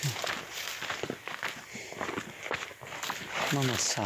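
Footsteps on a dry, stony dirt trail climbing uphill, as irregular scuffs and small ticks of shoes on soil and rock. A man's voice starts near the end.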